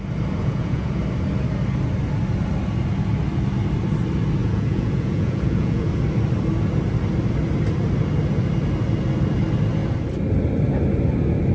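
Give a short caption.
Steady rushing cabin noise of a Boeing 777-300ER heard from a window seat near the wing: engine hum and airflow.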